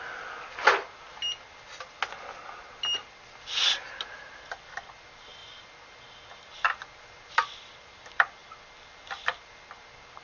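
Multimeter test probes clicking and scraping against solder joints on a power supply circuit board while it is tested for shorts, with a few short high beeps from the meter.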